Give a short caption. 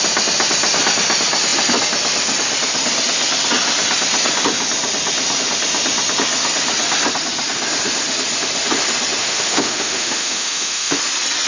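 Steam hissing steadily over the fast ticking beat of small steam machinery.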